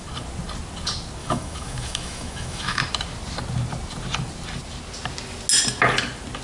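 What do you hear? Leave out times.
Metal and wooden parts of a tobacco cutter being handled and fitted together: scattered clicks, taps and light knocks.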